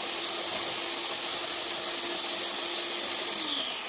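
Countertop food processor running on its highest setting, its blade grinding vanilla sandwich cookies into crumbs: a steady motor hum with grinding noise that winds down near the end as it is switched off.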